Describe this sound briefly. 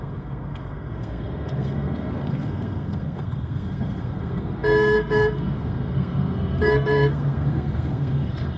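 Steady low road and engine rumble inside a car creeping through city traffic, with car horns honking.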